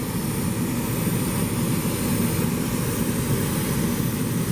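CNC laser cutter running steadily as it cuts through polyurethane foam: a continuous machine drone from its fans and moving head, with no pauses.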